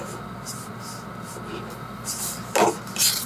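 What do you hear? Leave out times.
Small plastic capsule-toy figure and its paper wrapping handled on a wooden tabletop: a few sharp taps and knocks as the figure is set down on the wood.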